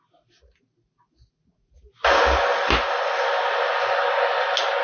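Induction cooktop switched on at high power to heat oil: a little over one and a half seconds in, its cooling fan starts with a sudden steady whir that keeps running, with a few sharp clicks over it.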